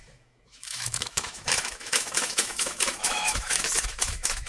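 Rapid clatter of typewriter keys, starting about a second in and getting louder.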